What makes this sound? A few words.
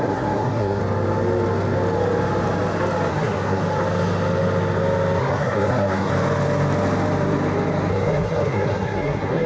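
train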